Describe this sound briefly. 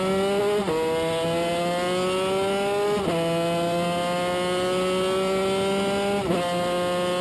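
Onboard a 1995 Yamaha TZ250 racing motorcycle, its two-stroke twin engine running at high revs.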